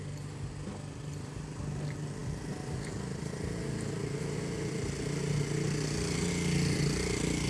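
A small engine running steadily, growing louder toward the end.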